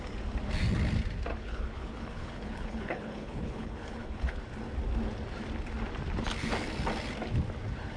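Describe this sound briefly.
Wind buffeting the microphone over the rumble of tyres on a dirt trail during a ride.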